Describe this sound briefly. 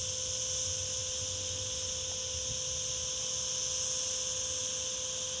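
Chorus of cicadas, a steady high-pitched buzz.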